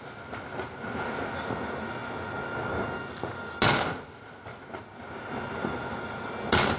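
Daytime fireworks salute: a steady crackling rattle of ground-level fireworks, broken by two loud bangs of shells bursting overhead, about four seconds in and again about three seconds later.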